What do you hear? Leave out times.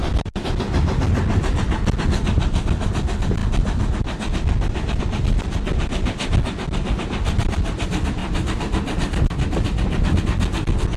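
Steam train hauled by BR Standard Class 2 2-6-0 No. 78022, heard from just behind the tender: a steady running noise of wheels on rail and the locomotive working.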